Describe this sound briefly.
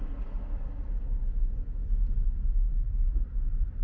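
Road vehicle noise: a continuous heavy low rumble.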